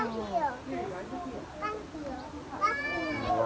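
People's voices talking nearby, with a high-pitched, drawn-out vocal cry about two and a half seconds in.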